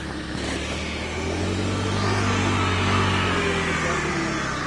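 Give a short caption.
A motor vehicle's engine passing by.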